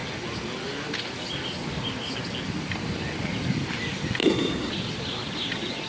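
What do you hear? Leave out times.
Baseball pitches smacking into a catcher's mitt.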